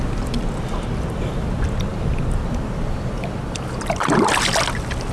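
A short, loud splash about three and a half seconds in as a largemouth bass is released over the side of a boat into the lake, over a quiet steady background.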